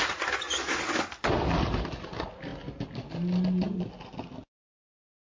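Skateboard hitting and sliding down a stair rail, landing with a loud smack about one and a half seconds in, then its wheels rolling over pavement. The sound cuts out near the end.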